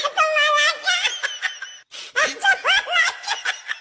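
A person laughing hard in high-pitched, wavering bursts. The laughter breaks off about halfway, then starts again, rising in pitch, and fades near the end.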